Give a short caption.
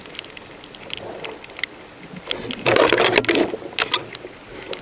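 Underwater sound picked up by the camera: irregular bursts of rushing, bubbling water noise.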